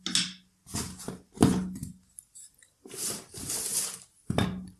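Hands lifting accessories out of a moulded foam case: a series of short scrapes, clicks and rustles, with a longer rustling scrape about three seconds in.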